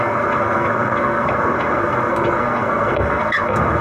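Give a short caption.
Steady hum of a vehicle driving.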